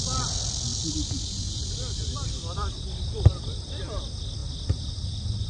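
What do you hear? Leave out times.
Steady high, pulsing drone of insects calling in summer trees.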